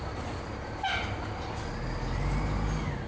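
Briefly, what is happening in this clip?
Diesel garbage trucks working.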